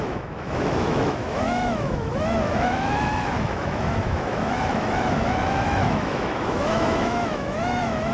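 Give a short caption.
FPV freestyle quadcopter's brushless motors and propellers whining, the pitch rising and falling again and again as the throttle is punched and eased through turns. Heard from the onboard camera, with wind rushing over its microphone.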